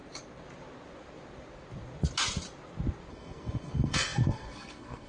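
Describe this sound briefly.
Metal ladle knocking and clinking against a pressure cooker pot and a steel bowl as soup is ladled out.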